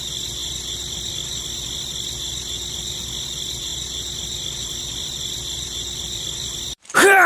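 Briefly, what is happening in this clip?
Steady chorus of crickets chirping.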